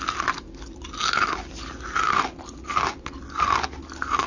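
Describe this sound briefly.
Close-miked ASMR eating of candies: a person biting and chewing, with repeated crisp crunches.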